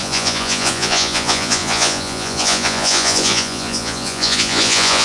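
Plastic zip-top bag of dried pasta crinkling and rustling as it is handled, sealed and lifted: irregular sharp crackles, with a denser run near the end.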